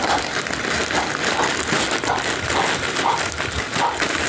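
Plastic courier mailer bag rustling and crinkling as hands work it open, with two sharper crackles, one about a quarter second in and one about two seconds in.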